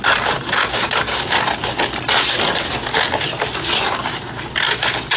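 Scissors cutting through a sheet of construction paper, with the paper rustling as it is turned and handled: a run of irregular snips and crinkles.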